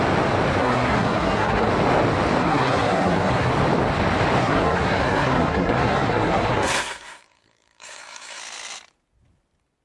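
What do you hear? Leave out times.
Airflow rushing over the microphone of a camera mounted on a Phoenix 1600 RC glider in flight: a steady, loud noise with no motor tone.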